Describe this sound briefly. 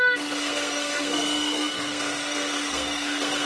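Corded electric blower running steadily, an even rush of air with a constant hum.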